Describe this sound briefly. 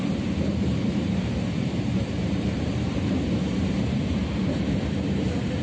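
Tatra KT3UA tram running at speed, heard from inside the car: a steady rumble of wheels on the rails with a low hum.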